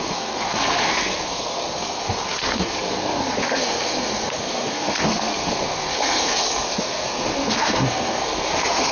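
River water rushing and lapping against a raft drifting down a fast glacial river. A few short, sharp sounds rise above the wash, the strongest about two and a half, four and a half and seven and a half seconds in.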